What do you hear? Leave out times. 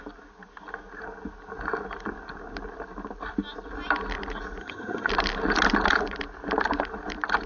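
Handling noise from a small handheld camera.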